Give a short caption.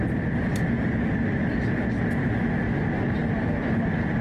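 Steady running noise heard inside a Hokuriku Shinkansen E7/W7-series car: a dense, even rumble with a faint steady high whine above it.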